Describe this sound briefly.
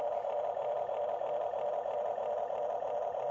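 Electric drive motor and gearbox of a scale RC bulldozer running with a steady whine as it pushes soil.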